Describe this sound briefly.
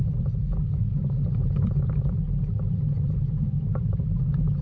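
Volvo EC220 DL excavator's diesel engine running steadily.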